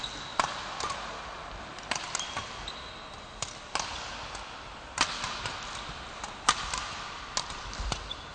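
Badminton rally: a string of sharp racket hits on the shuttlecock, roughly every half second to a second, with brief shoe squeaks on the hall floor.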